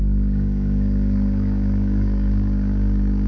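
SLAPZ Audio Oblivion 12-inch dual-voice-coil subwoofer in free air playing a steady 50 Hz test tone, driven hard at about 2,600 watts RMS. A loud, constant low hum, rich in overtones.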